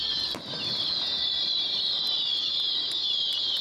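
A firework shell bursts with one sharp bang about half a second in. Under it runs a steady, dense, high-pitched chirring that drifts slowly lower.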